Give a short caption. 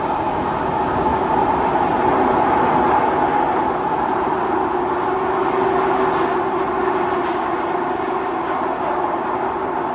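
Kawasaki C751B metro train heard from inside the passenger car, running through an underground tunnel: a steady rushing rumble with a steady whine.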